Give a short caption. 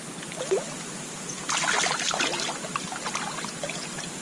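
Hooked fish splashing at the surface of a pond while being played on a rod.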